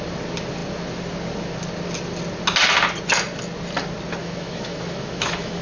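Handling noise from taking apart a plastic battery-charger case: a few sharp clicks and, about three seconds in, a short scraping rattle as the circuit board is worked loose. A steady low hum lies under it.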